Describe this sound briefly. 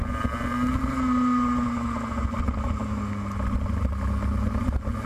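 Racing kart engine running at speed on track, its revs climbing and dropping again several times as the kart accelerates and slows through the corners.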